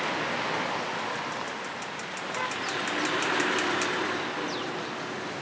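Roadside street ambience: a steady wash of traffic noise that swells as a vehicle passes midway, with a quick run of light high ticks through the middle and a few short falling bird chirps.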